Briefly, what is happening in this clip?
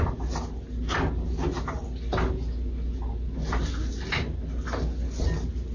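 Irregular light taps and knocks from a plastic spice shaker with a flip-top cap being shaken over a glass bowl of fish.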